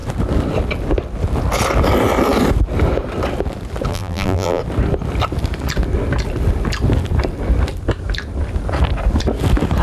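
Close-miked eating sounds: a slurp of noodles about two seconds in, then wet chewing and lip smacking, and a bite into a sticky sauce-glazed chicken wing near the end.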